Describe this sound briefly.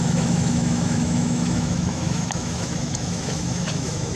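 A motor vehicle's engine running with a low, steady hum that slowly fades away, with a few faint clicks along the way.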